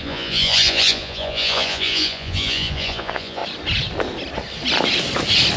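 Outdoor ambience at pens of nutrias (coypus): scattered short rustling crunches about every half second, with a few brief faint squeaks or chirps around the middle.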